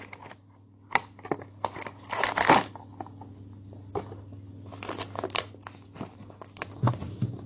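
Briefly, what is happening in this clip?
A cardboard blind box and its paper contents handled and torn open.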